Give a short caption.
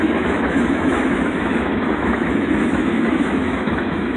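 Freight train cars rolling past, their steel wheels running steadily on the rails.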